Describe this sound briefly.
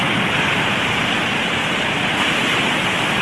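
Ocean surf breaking on a sandy beach: a steady, even rush of waves.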